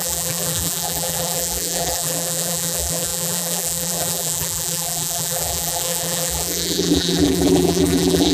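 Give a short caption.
Petrol chainsaw at high revs ripping lengthwise through a squared timber to cut boards.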